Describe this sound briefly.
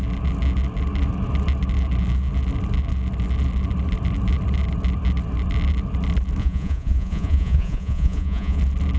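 Wind rushing over the microphone of a camera riding on a road bicycle at speed, a steady deep rumble mixed with road and tyre noise from the moving bike.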